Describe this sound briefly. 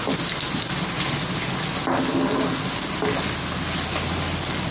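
Sliced onions frying in cooking oil in a non-stick pan, still pale at this early stage, with a steady sizzle.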